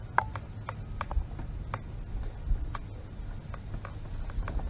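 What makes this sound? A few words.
boat deck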